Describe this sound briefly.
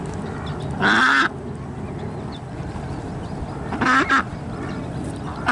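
Domestic ducks quacking: about seven loud, separate quacks spaced out over the stretch, with a low steady hum underneath.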